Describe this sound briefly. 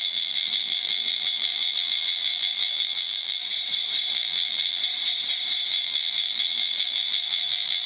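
00 gauge model train running on the layout's track: a steady, high-pitched electric motor whine with a fast, even flutter.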